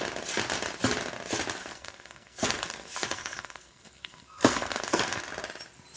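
A hand mixing dry wheat flour in a steel bowl: three faint bursts of rustling and scraping as the fingers rub the flour against the metal, about two seconds apart.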